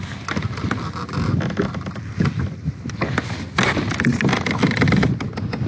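Wind gusting on the microphone and water lapping against a plastic kayak hull, with irregular small knocks throughout and a stronger gust of noise about four seconds in.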